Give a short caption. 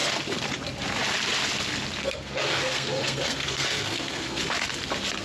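Dry vines, leaves and rubbish rustling and crackling in uneven bursts as they are pushed and pulled aside by hand, with a couple of sharp snaps or knocks.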